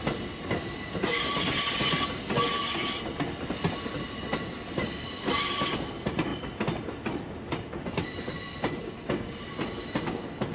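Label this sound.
train wheels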